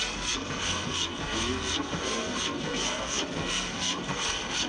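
Starter cranking a Ford 460 big-block V8 with its spark plugs out, turning it over with a steady, even rhythmic chug without firing. This is a wet compression test: oil has been added to the cylinder under test and a gauge is screwed into its plug hole.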